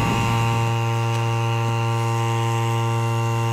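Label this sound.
electric hum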